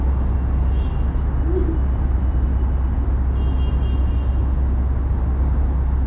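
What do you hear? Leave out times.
Slow, jammed city traffic beside a bus.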